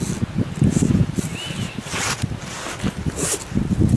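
Close handling noise: rustling and light scraping as nylon string is drawn through a notch in the rotten end of a dead stick, testing that it slides freely without binding. One brief faint squeak comes about halfway through.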